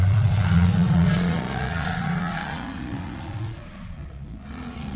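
Vanderhall Venice three-wheeler's engine accelerating away. Its pitch climbs steeply, drops at a gear change and climbs again, growing fainter as it goes.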